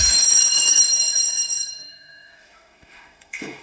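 A single loud bell-like ring with a low thump at its onset, fading away over about two seconds.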